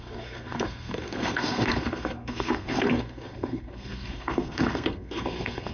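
A Solinco tennis racket bag being handled and turned over: irregular rustling and rubbing of its shell and straps, with a few sharp clicks along the way.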